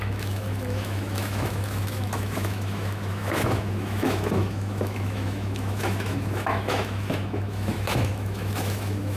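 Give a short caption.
Cardboard box and clear plastic wrapping rustling and crackling as a boxed exhaust fan is handled and slid out, with scattered light knocks.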